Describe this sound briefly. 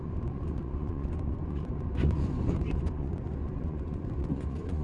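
Steady running rumble of an Odakyu 8000 series electric train, heard from inside the driver's cab.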